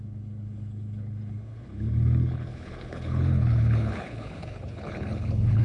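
A 2022 Nissan Frontier's V6 engine pulls steadily, then revs up and drops back three times, about one and a half, three and a half and five and a half seconds in, as the pickup works through muddy clay ruts in two-wheel drive. The last surge is the loudest, as the truck draws alongside.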